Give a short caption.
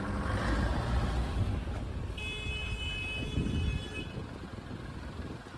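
City street traffic: engines running and tyres on the road.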